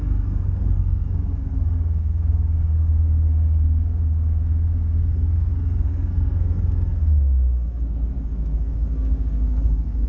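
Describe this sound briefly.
Kawasaki KLR650 single-cylinder four-stroke engine running at a steady cruise on a gravel road.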